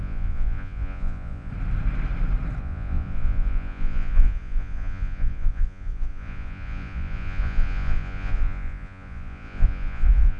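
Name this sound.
mountain bike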